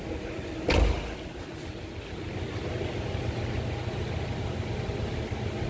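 A 2007 Porsche Cayman S door shut with a single solid thump about a second in, followed by a steady low hum.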